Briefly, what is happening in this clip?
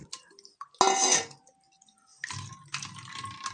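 Water sloshing and dripping as hands rub and rinse raw fish pieces in a steel bowl of water. The sound comes in irregular bursts with short pauses, and there are a few sharp clinks against the bowl.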